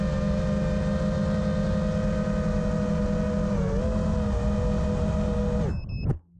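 FPV quadcopter's brushless motors and propellers whining steadily, heard from the onboard camera, with a slight dip in pitch partway through. About two-thirds of the way in the motor sound cuts off abruptly and a few sharp knocks follow as the quad comes down in the grass.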